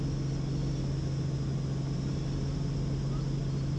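Helicopter in flight: a loud, steady drone of engine and rotors, a deep hum with a faint high whine above it.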